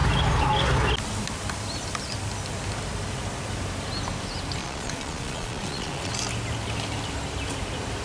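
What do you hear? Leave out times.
Low engine rumble of a three-wheeler tuk tuk and a car driving on the road, with a few short bird chirps.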